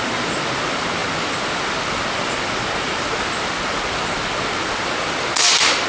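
An air rifle shot at a grey squirrel: one sharp crack, and a second smaller crack about a quarter of a second later, heard over a steady background rush.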